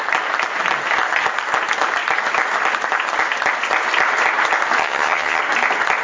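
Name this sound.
applause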